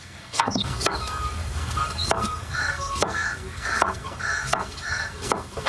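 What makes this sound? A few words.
cleaver chopping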